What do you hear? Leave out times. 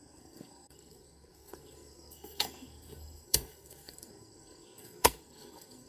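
Steady high-pitched insect drone.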